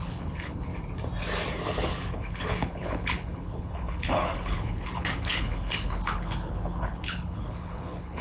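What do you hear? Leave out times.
A man eating rice with his hand from a steel plate: close chewing and mouth sounds with many irregular small clicks, and his fingers mixing rice on the plate.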